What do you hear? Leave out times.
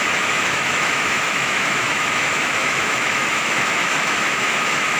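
Heavy rain pouring down steadily, a dense unbroken hiss of water falling on roofs and pavement.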